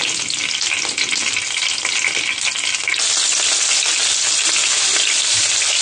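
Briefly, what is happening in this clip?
Oil with ground spices and spice paste sizzling and frying in a karahi while it is stirred.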